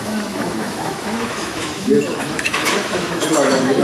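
Indistinct talking at a table, with a quick run of clinks from metal utensils against bowls and dishes in the second half.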